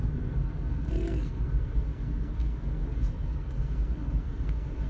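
Steady low rumble of a running car heard from inside the cabin: engine and road noise, with a brief faint pitched sound about a second in.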